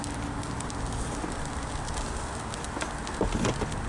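Spatula stirring and scraping food in a cooking pot on a small camp stove, with scattered light clicks and a couple of short scrapes about three and a half seconds in.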